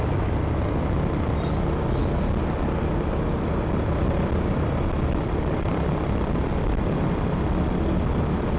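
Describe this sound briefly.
Steady road noise from a motorbike under way in city traffic: wind rushing over the microphone, the engine, and scooters and other vehicles around it.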